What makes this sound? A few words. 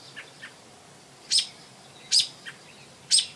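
robin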